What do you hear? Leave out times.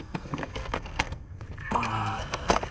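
Sharp clicks of the snap latches on a small plastic case being unsnapped and the lid opened.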